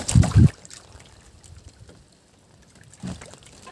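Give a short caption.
Water lapping and sloshing against the hull of a small fishing boat.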